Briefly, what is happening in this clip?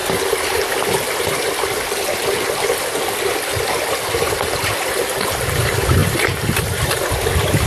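Gorge stream running over rocks, a steady rush of water with occasional sharp clicks.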